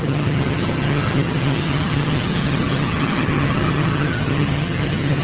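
Steady low outdoor background rumble, with a couple of faint short high chirps about a second in and again past the middle.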